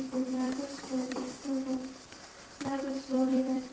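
A congregation chanting in unison on one near-steady note, the sound broken into short syllables.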